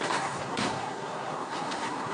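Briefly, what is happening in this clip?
Heavy plastic sacks of dry dog food being handled, slid and set down on a van's metal cargo floor, giving a handful of irregular thuds and knocks over a steady hum.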